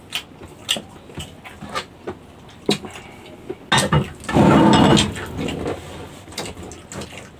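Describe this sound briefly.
Close-miked eating: wet lip smacks and chewing clicks, scattered and irregular, as a man eats rice and noodles by hand.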